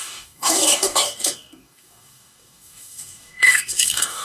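Dishes clinking as they are handled: a short clatter about a second in, then one sharp clink near the end, the loudest sound.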